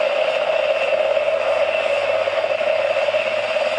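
Motor-driven rotor of a homemade model rotorcraft spinning, a steady whirring hum.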